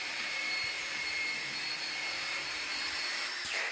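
Electric drill with a masonry bit boring into glazed ceramic wall tile, its motor running steadily with a high whine. About three and a half seconds in the trigger is let go and the motor winds down, falling quickly in pitch.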